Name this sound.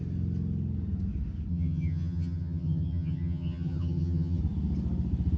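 engine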